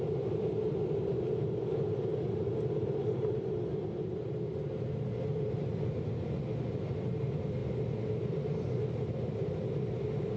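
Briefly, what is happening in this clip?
Steady cabin noise of a Boeing 777-300ER on descent, heard from a seat over the wing: the drone of its GE90-115B turbofans and the rush of airflow, with a steady hum running through it.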